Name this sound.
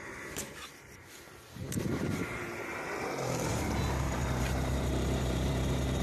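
snowmobile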